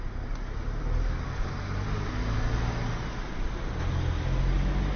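A small kei truck driving along the street close by: a low engine drone with tyre noise on the road, loudest near the end.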